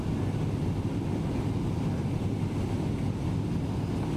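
Steady low rumble of a Boeing 777-300ER's cabin noise on approach: airflow over the fuselage mixed with its GE90 engines, heard from a passenger seat inside the cabin.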